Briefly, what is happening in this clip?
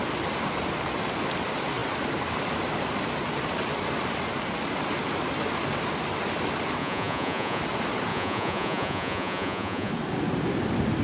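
Steady rush of a fast mountain river over rocks.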